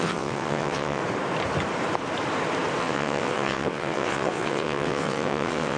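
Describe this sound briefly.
Fast river rapids rushing in a steady, loud wash of water, with wind on the microphone and a few light clicks and knocks.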